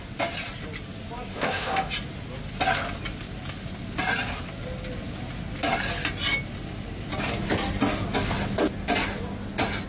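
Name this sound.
spatula on griddle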